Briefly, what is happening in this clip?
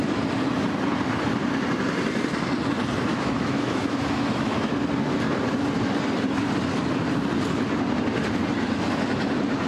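Double-stack intermodal freight train's well cars loaded with containers rolling past: a steady, loud rumble of steel wheels on rail with a constant low hum underneath.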